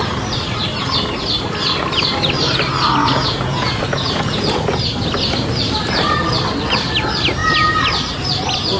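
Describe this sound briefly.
A group of eight yellow ducklings peeping continuously in quick, high, downward-sliding chirps, with a few light clicks among them.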